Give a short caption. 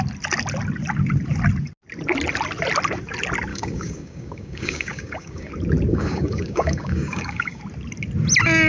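Water sloshing and splashing as otters swim and scramble in shallow muddy water beside a wading person.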